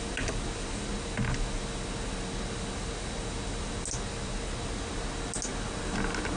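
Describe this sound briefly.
Irregular clicks of a computer keyboard and mouse, some single and some in quick bunches with pauses between, over a faint steady low hum.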